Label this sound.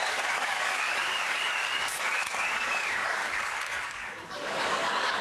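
applause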